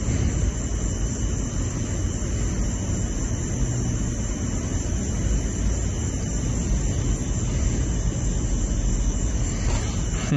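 Crickets chirring steadily on a warm night over a low rumble of traffic on a busy road. Near the end comes one short, loud falling sound.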